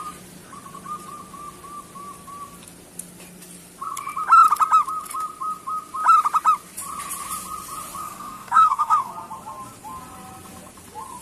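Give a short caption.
Zebra dove (perkutut) cooing again and again at one pitch: loud accented coo notes mixed with stretches of soft, rapid rattling trills.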